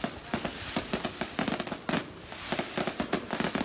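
Fireworks going off in loud, rapid volleys of sharp bangs and crackles, many a second, with a brief lull about halfway through.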